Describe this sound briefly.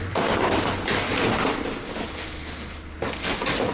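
Panini Optic and Prizm trading-card boxes and packs being ripped open: wrapping crinkling and tearing in a run of short, irregular rustles, over a low steady hum.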